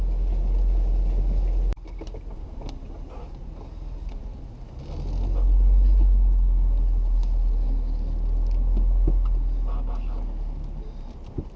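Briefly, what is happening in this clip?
Jeep Wrangler JK driving a rough dirt trail.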